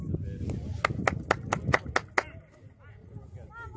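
Hands clapping: about seven quick, even claps, starting about a second in and over within a second and a half, with low voices around.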